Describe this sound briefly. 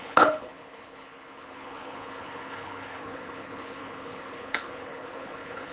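A metal ladle scoops boiled vegetables into a pan of frying masala, clattering against the pan and bowl.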